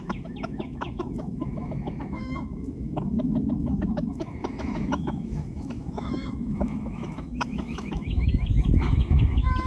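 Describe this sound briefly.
A flock of laying hens clucking as they forage in the grass.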